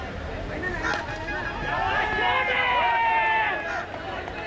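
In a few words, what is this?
voices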